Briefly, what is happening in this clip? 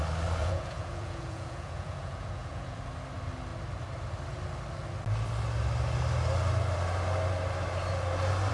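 Heavy diesel engine of earthmoving equipment running.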